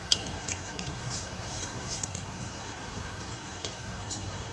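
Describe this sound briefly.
Eating sounds from a plate of rice and goat meat: scattered small clicks and smacks as fingers pick at the food.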